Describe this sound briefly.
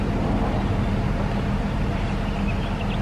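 A steady low engine-like hum and rumble, unchanging in pitch and level.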